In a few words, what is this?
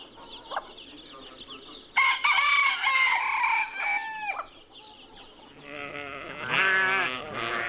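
rooster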